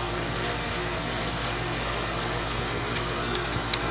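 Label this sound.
hum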